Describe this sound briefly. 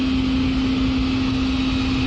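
Steady hum of running machinery: a constant low tone over an even rushing noise, unchanging throughout.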